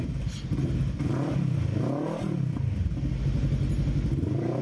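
Bristol Venturi 500 motorcycle engine running through an Akrapovic M1 muffler fitted in place of the stock pipe. It idles between two throttle blips, with the revs rising and falling about a second in and again near the end.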